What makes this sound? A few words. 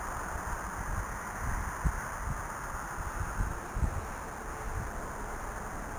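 wind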